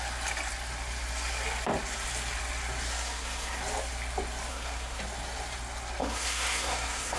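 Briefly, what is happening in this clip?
Food sizzling steadily in a cooking pan as it is stirred.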